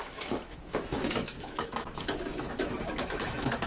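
Clattering and knocking of sheet-metal and plastic parts as the blower fan assembly is wrenched out of a dismantled air conditioner, a quick irregular run of sharp knocks.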